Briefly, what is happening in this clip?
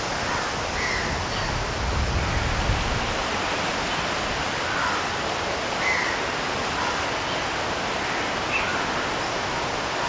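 Strong monsoon wind rushing steadily through the leaves of teak trees.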